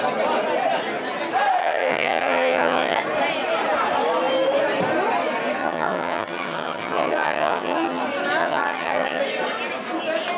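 Spectators' chatter at a football ground: many overlapping voices talking and calling out, with one voice standing out about one and a half seconds in.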